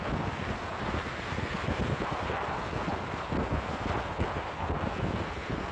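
Loud, gusty wind noise on the microphone over the sound of vehicles on the road.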